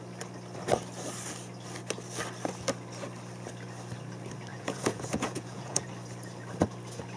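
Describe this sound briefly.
Irregular taps, knocks and scratches of a cat's paws batting at a paper-covered cardboard box.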